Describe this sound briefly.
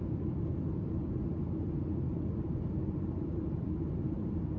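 Steady low rumble of jet engine and airflow noise heard inside the cabin of a Boeing 737-800, its CFM56-7B engines running in flight.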